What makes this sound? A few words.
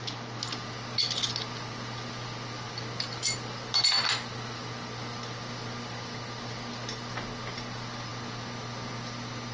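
metal lathe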